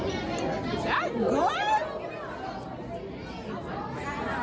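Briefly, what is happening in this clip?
Chatter of several overlapping voices.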